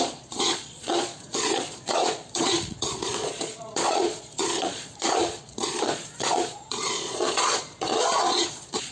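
Perforated metal spatula scraping and stirring roasted semolina and sugar around a metal kadhai, in quick repeated strokes about two a second.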